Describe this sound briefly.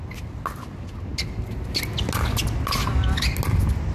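Pickleball rally: a series of sharp pops from paddles striking the hard plastic ball, about six at uneven intervals.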